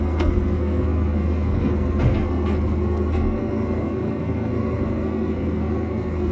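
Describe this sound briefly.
Cat 305.5 mini excavator's diesel engine running steadily under load while its hydraulic mulcher head shreds brush and grass, with a few sharp ticks of debris striking.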